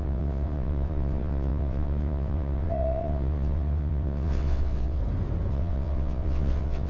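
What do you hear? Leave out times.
Steady drone of a semi truck's engine and tyre noise, heard from inside the cab while cruising along the highway.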